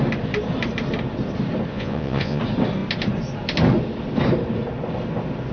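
Narrow-gauge steam train heard from inside its wooden-bodied carriage while on the move: a steady rumble of wheels on rail, broken by frequent short, irregular clicks and knocks.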